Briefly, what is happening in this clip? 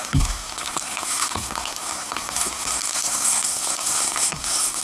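Rain and meltwater dripping: scattered sharp taps of drops over a steady hiss, with a few duller thumps now and then.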